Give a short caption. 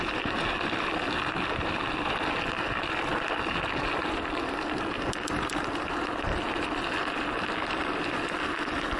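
Mountain bike rolling over a gravel trail: a steady rough noise of tyres on loose stones.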